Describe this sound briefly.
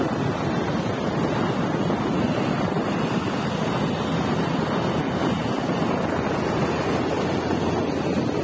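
Steady wind rushing over the microphone of a phone carried on a moving motorbike, loud and unbroken.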